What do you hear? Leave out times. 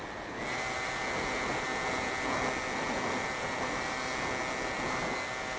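Motor and propeller of a radio-controlled model Cessna Cardinal in flight, a steady whine over rushing wind from on board.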